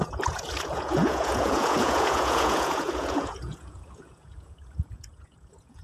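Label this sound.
water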